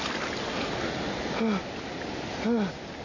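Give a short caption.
River water rushing and gurgling close to the microphone, while a man who has slipped into the water lets out three short 'woo' exclamations.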